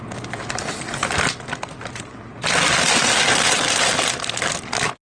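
Crinkling of a foil bag of Flamin' Hot Doritos being handled, light and patchy at first, then loud and dense from about two and a half seconds in. It cuts off suddenly near the end.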